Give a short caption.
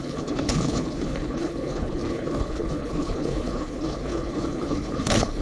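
Wind rushing over an action camera's microphone, with tyre and road noise, on a road bike riding at about 40 km/h in a race bunch.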